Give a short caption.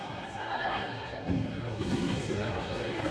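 Echoing gym hubbub: many players talking and calling out at once, with rubber dodgeballs bouncing on the hardwood floor now and then.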